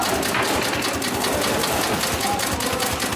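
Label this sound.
sewing machine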